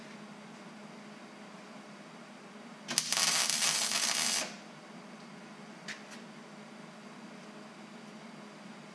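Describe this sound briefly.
MIG welder laying short weld beads on steel exhaust tubing.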